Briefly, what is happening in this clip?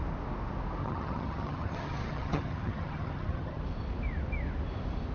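Busy city street ambience at a pedestrian crossing.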